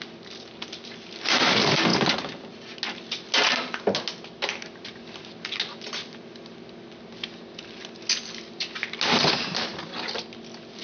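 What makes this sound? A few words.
breaking plastic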